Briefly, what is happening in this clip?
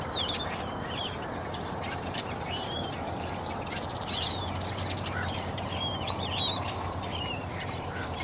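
A large flock of small songbirds perched on power lines, chattering constantly in a dense mass of overlapping high chirps and twitters. A steady low rumble runs underneath.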